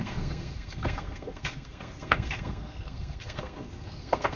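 Steady low wind-and-water rumble on an open boat, with scattered light clicks and rustles of gloved hands handling a metal fishing jig and its leader line, a cluster of them near the end.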